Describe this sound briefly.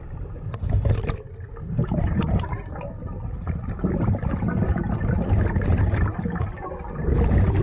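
A scuba diver breathing through a regulator underwater.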